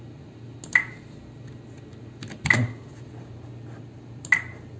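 Three sharp computer mouse clicks, spaced roughly a second and three-quarters apart, over a faint steady low hum.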